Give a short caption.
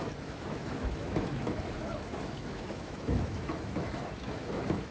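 Steady rain falling, with many separate drops heard as small clicks close by.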